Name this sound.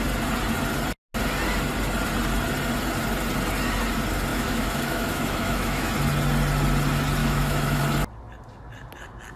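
robot vacuum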